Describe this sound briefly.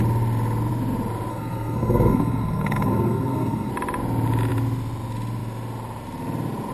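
Street traffic on a wet road.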